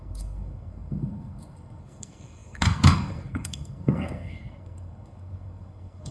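Small tools being handled: light taps and clicks, then two louder clattering knocks about two and a half and three and a half seconds in, as a soldering iron is set down and tweezers are picked up.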